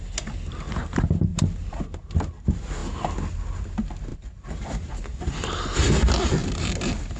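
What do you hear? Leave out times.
Light metallic clicks and scrapes of snowmobile power-valve cables and their end fittings being worked by hand into the servo pulley.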